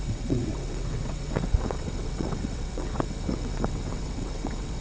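Irregular footsteps of several people walking on a dirt track, uneven knocks and scuffs over a steady low hum.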